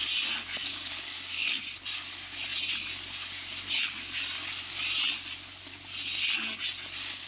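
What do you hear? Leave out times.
Onion and spice masala sizzling in hot oil in a large karahi over a wood fire, stirred with a slotted metal ladle.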